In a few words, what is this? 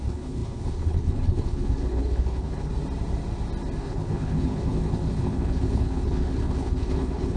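car engine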